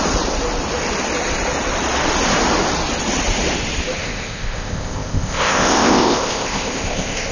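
Small sea waves breaking and washing up a pebble beach, as a steady wash of surf that swells twice: once right at the start and again about five and a half seconds in.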